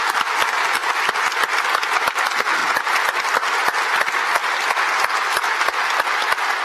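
A large audience applauding loudly and steadily, a dense mass of many people clapping.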